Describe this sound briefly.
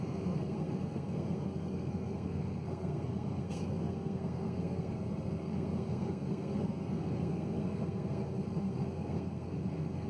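Cabin noise inside an Embraer 190 airliner in flight: the steady sound of its CF34 turbofan engines and the airflow past the fuselage, even in level, with faint steady engine tones above it.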